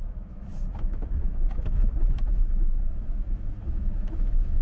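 Jeep Wrangler engine and drivetrain rumbling from inside the cabin as it drives over snow, getting louder about a second in.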